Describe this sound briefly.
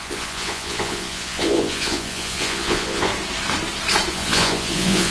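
Fried rice sizzling in a wok while a spatula stirs it, the scraping strokes coming again and again through the sizzle.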